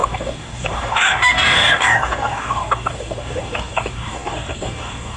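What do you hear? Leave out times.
Gamefowl roosters crowing in turn.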